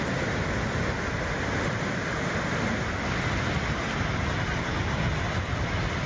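Ocean surf at the shoreline: a steady roar of small waves breaking and washing up the sand.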